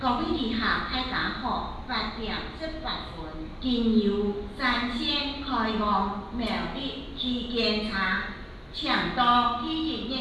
Fengfu Station, 後龍鎮校椅里 - At the station platform
Station information broadcast, High-speed train passing through, Footsteps
Miaoli County, Taiwan, 16 February 2017